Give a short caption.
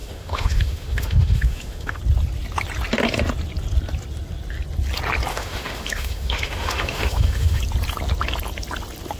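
Hands sloshing and scooping through shallow muddy water, with irregular splashes and wet squelches of mud.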